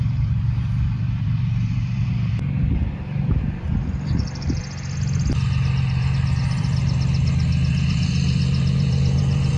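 A steady low engine hum, like a motor idling, with a few irregular low knocks about two and a half to four and a half seconds in.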